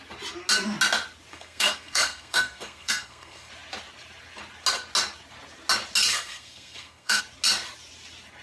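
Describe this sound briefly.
A metal spatula clanking and scraping against a frying pan while stir-frying Chinese cured pork, in irregular clusters of sharp strokes throughout.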